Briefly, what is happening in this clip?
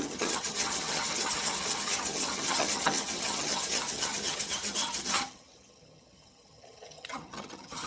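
Welding arc crackling as a steel plate is welded into a vehicle's floor.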